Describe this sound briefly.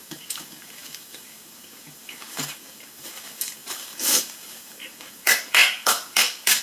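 Small clicks and rustles of food and wrappers being handled at a table.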